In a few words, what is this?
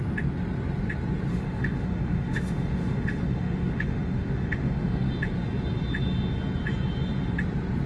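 turn signal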